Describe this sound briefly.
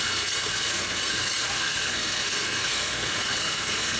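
Hottop drum coffee roaster running: coffee beans tumble and rattle in the rotating drum over a steady whir. The beans are still pale, early in the roast before first crack.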